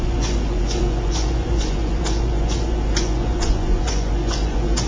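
Regular ticking, about two sharp ticks a second, over a low steady hum.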